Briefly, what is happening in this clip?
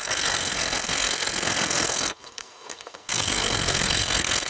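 A metal file rasping against the freshly cut, rough edge of a steel skid plate to smooth it. There are runs of rapid strokes.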